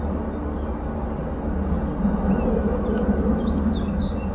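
Steady low rumble of a distant helicopter's rotor and engine, with a few short bird chirps about two and a half to four seconds in.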